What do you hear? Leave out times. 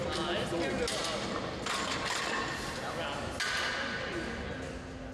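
Weight-room ambience: a murmur of background voices, broken by about half a dozen sharp metal clanks and clinks of barbell, plates and rack, some with a short ring.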